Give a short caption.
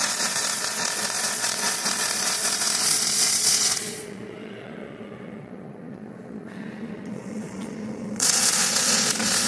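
KUKA robot's MIG welding arc crackling and sizzling in two welds.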